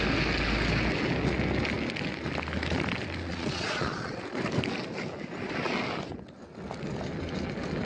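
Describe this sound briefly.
Wind rushing over the microphone of a camera riding on a moving drift trike, mixed with the rumble of its hard wheels rolling and sliding on asphalt. The noise is steady.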